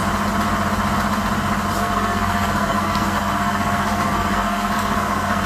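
Steady mechanical hum of a running machine, unchanging throughout, with a few faint light clicks.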